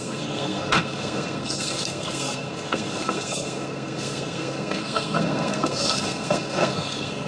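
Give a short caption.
Scattered knocks, clicks and short scrapes of a sewer inspection camera's push cable being worked back through a pipe thick with buildup.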